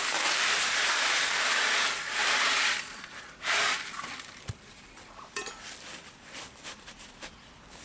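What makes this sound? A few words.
gravel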